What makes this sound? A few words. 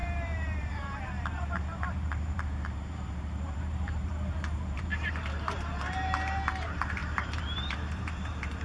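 distant voices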